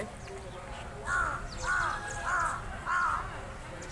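A crow cawing four times in quick succession, about 0.6 s apart, over faint steady outdoor background noise.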